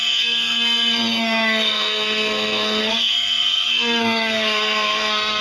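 Dremel Multi-Max MM40 oscillating multi-tool running with its rigid scraper blade, scraping dried glue off the underside of a wooden bench: a steady buzz whose pitch sags and briefly falters about halfway through, then recovers.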